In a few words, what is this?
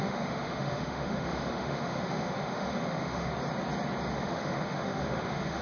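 background noise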